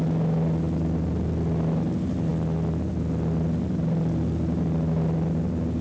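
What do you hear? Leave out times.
The four Wright R-3350 turbo-compound radial engines of a Douglas DC-7B run at takeoff power, heard from inside the cabin. It is a steady, loud propeller drone with a slow pulsing beat between the engines.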